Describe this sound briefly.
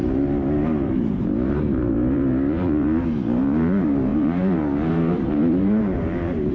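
Motocross dirt bike engine heard from on board, revving hard and dropping off again and again through shifts and turns, its pitch sweeping up and down continuously.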